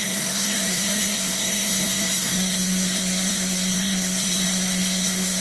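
A 40 mm four-insert face mill on a CNC mill facing a 6082 aluminum plate. Steady cutting hum with a constant low tone and a high whine, the low tone shifting slightly about two and a half seconds in.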